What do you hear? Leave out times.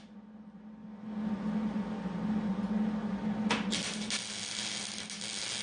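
Wire-feed (MIG) welder arc crackling and sizzling as steel rail pieces of a track switch are welded.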